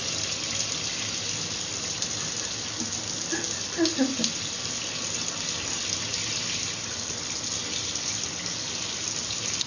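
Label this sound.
shower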